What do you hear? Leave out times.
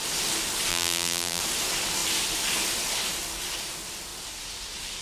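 Water dripping and spattering from the rock overhang at a limestone cave entrance.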